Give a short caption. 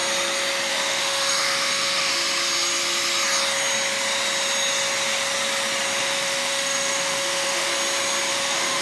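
Bagless upright vacuum cleaner running steadily with a constant motor whine as it is pushed over carpet.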